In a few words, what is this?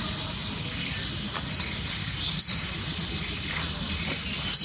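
bird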